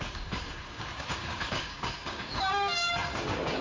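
Passenger train running on the rails, heard from inside the carriage: a steady rumble with wheel clicks over the rail joints. About two-thirds of the way in, a train horn sounds for under a second, its pitch stepping slightly lower partway through.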